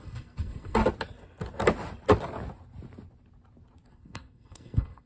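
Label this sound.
action figure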